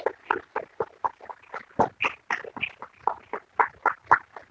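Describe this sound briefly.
A few people applauding.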